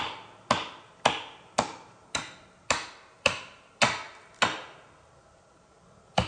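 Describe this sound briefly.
Wood being chopped.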